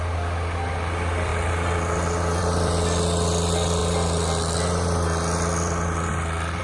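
John Deere 1025R compact tractor's three-cylinder diesel engine running steadily as it pushes snow with its front loader bucket, growing louder as the tractor passes close by and easing off near the end.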